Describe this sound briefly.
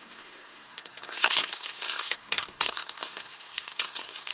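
Cardboard boxes and plastic packaging being handled.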